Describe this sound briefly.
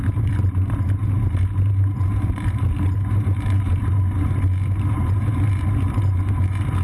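Steady, loud low rumble of road vibration and wind picked up by a GoPro Hero 2 mounted on a bicycle's seat post as the bike rolls along an asphalt street.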